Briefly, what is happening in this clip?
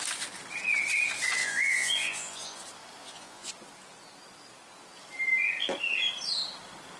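Small birds chirping in several short phrases.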